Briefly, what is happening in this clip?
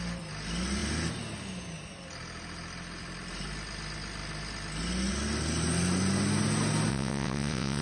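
Caterpillar D5M LGP crawler dozer's diesel engine running at high revs.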